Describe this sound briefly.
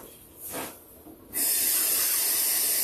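Kitchen tap water running into a cup at the sink.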